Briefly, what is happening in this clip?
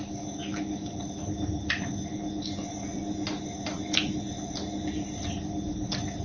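Close-up sounds of eating roti and chicken curry by hand.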